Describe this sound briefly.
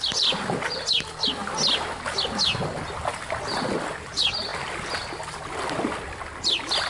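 Water splashing and sloshing in a swimming pool, rising and falling unevenly, with birds chirping over it in quick clusters of short high notes that drop in pitch.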